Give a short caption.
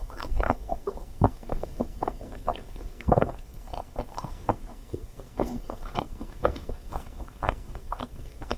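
Close-miked wet chewing of a cream puff filled with whipped cream and topped with chocolate syrup and chocolate chips, with many quick mouth clicks and smacks.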